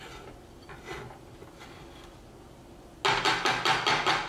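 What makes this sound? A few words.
spatula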